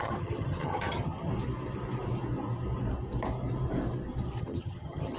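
A few sharp knocks of a knife chopping on a plastic cutting board, twice in the first second or so and once more later, over a steady hiss.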